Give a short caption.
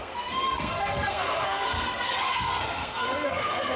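Basketball game in a large, echoing gym: a ball dribbled on the hardwood court amid players' and spectators' shouts and chatter.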